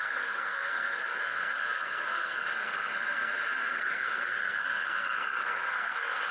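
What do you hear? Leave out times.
Model railway goods train running on the layout.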